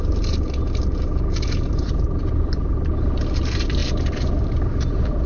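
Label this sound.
car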